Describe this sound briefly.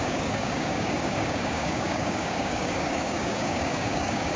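Steady rushing of water pouring over a dam's spillway, loud and unbroken throughout.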